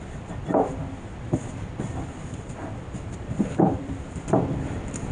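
Hands kneading glutinous rice flour and water in a glass mixing bowl, with soft rubbing and five sharp knocks of the hands against the bowl, each ringing briefly; the loudest comes about half a second in.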